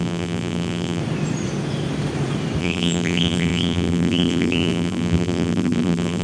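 A bird gives a quick run of five or six short rising chirps about two and a half seconds in, over a steady low outdoor background rumble.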